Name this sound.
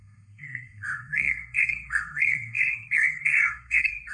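bulbul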